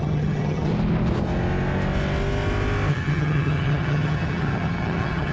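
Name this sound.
motorcycle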